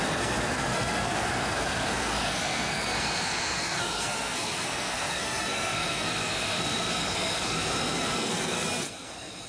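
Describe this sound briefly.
Fighter jet engine running at taxi power, a loud steady roar with a whine that slowly falls in pitch.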